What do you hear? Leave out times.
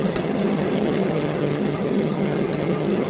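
Steady cabin noise inside an Airbus A319 as it taxis: the engines run at idle with a constant low hum under a steady air hiss.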